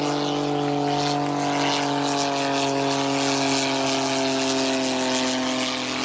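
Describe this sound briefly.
Pitts S-2S Special biplane's six-cylinder Lycoming engine and propeller at high aerobatic power.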